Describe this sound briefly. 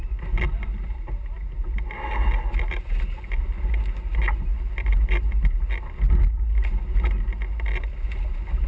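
Wind buffeting the microphone in a steady low rumble, over the rush of water along the hull of a sailing yacht under way.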